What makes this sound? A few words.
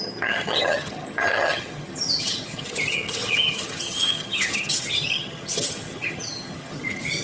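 kitchen utensils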